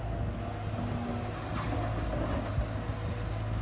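Cat 320 tracked excavator's diesel engine running steadily under working load, with a steady whine above the engine hum and a single sharp knock about two and a half seconds in.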